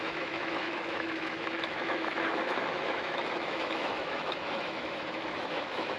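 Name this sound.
electric scooter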